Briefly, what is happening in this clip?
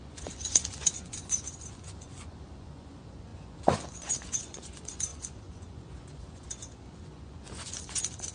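Metal ID tags on dog collars jingling in repeated short bursts as the dogs move about, with a few brief sharper sounds mixed in.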